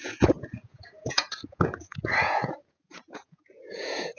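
Close-up mouth sounds of a person eating a steamed chicken taipo bun: wet chewing and lip smacks with sharp clicks, broken by three short breathy hisses.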